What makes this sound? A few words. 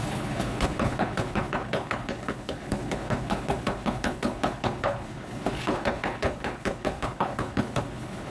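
spatula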